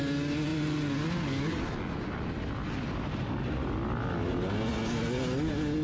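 Husqvarna dirt bike engine revving hard as the bike pulls away, heard close up. Its pitch climbs, drops sharply about one and a half seconds in, then climbs again, with other bikes' engines running around it.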